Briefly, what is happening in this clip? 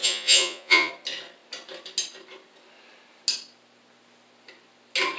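Irregular metallic clinks, taps and clatter of hand tools and small metal parts being handled at a boiler during work to remove and rewire its circulating pump. A faint steady hum runs underneath.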